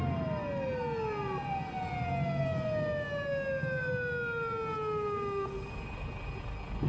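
Police car siren winding down: long falling wails that drop steadily in pitch and stop about five and a half seconds in, followed by a low rumble.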